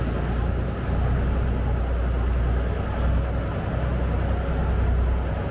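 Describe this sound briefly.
Engine of a Saen Saep canal express boat running under way, a loud, steady low drone with a broad rush of noise over it.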